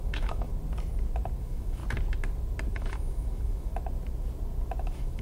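Irregular clicks and key presses at a computer keyboard and mouse, about a dozen spread unevenly over several seconds, over a low steady hum.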